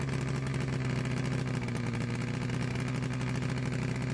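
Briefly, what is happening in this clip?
Homemade motorcycle's small air-cooled engine running steadily at a constant speed.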